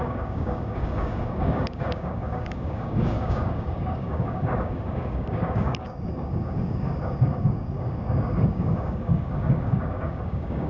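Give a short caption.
Inside the carriage of an old ER2K electric commuter train running at speed: a loud, steady rumble of wheels and running gear, with a few sharp clicks scattered through it.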